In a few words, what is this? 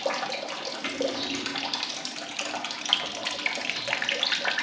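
water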